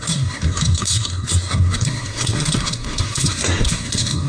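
Irregular light metal clicks and clinks of a clutch bolt and washer being fitted by hand, with one duller knock about three and a half seconds in.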